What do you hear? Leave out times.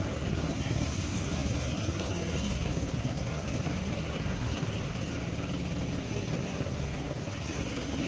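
Compressed-air paint spray gun hissing as paint is sprayed, over a steady low machine hum.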